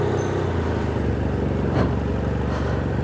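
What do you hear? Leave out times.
BMW F800GS parallel-twin motorcycle engine pulling away and revving up.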